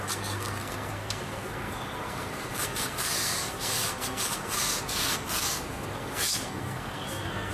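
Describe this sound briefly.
Chalk writing on a small slate: a run of short, scratchy chalk strokes as digits and lines are drawn, over a low steady hum.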